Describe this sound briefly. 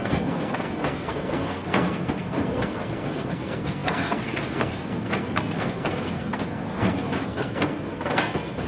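Log train's railcars rolling slowly past on jointed rail, the wheels clicking and clacking over the rail joints.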